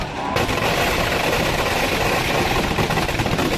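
Firecrackers packed inside a burning Ravana effigy going off in a loud, rapid, continuous crackle.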